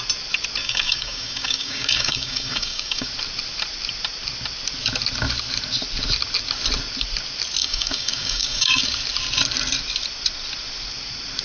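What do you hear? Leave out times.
Irregular knocks, clicks and light rattles over a faint steady hiss.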